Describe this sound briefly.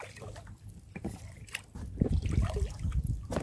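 Paddling an inflatable kayak: repeated sloshes and drips of water from the paddle blades.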